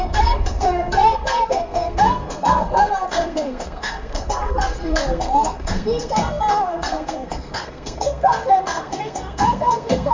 Av. Paulista - Bela Vista, São Paulo - SP, 01310-300, Brasil - Show de crianças (Mc Maqueen e Mc Cafezinho) durante a manifestação Lula Livre
Gravação de campo da paisagem sonora do show de crianças (Mc Maqueen e Mc Cafezinho) durante a manifestação intitulada "Ato da Jornada Lula Livre". Feito com o gravador Tascam DR40, em um ambiente aberto, não controlável, com dezenas de pessoas.